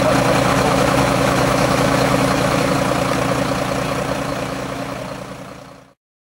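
Fire engine's diesel engine idling steadily, then fading out and cutting off about six seconds in.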